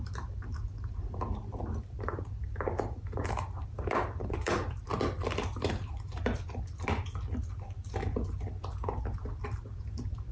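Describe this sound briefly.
A dog crunching and chewing a rawhide bone.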